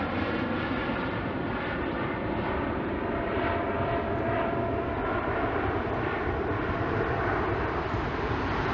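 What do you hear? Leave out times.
Twin GE90 turbofans of a Boeing 777 freighter at take-off thrust as it lifts off, climbs past and away.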